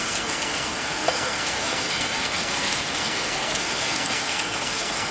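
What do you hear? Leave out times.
Lake trout frying in a pan, a steady soft sizzle, with a couple of faint ticks.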